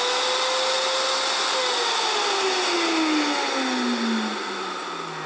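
Vitamix Professional Series 200 blender motor running on high speed with no container fitted. It whines at a steady pitch, then winds down with a falling whine from about two seconds in.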